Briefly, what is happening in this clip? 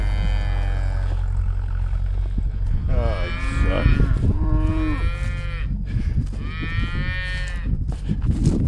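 Cattle mooing.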